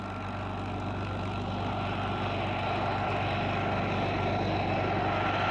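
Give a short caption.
F-35 Lightning II's single F135 turbofan running at taxi power.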